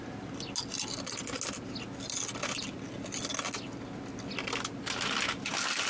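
Crunchy house-made potato chips being bitten and chewed close up, as a run of irregular crisp crackles. Near the end the crackling becomes denser and louder.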